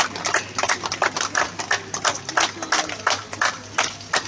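A crowd clapping in unison in a steady rhythm, about three claps a second.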